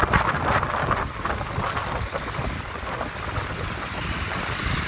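Steady rushing of wind on the microphone over street traffic noise on a rain-wet road, with no single engine standing out.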